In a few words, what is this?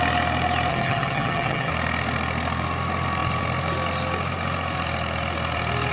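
tractor engine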